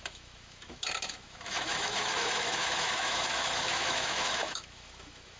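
Domestic electric sewing machine running a straight stitch through thick terry towel layers for about three seconds, starting about one and a half seconds in and stopping abruptly. A few light clicks come before and after it.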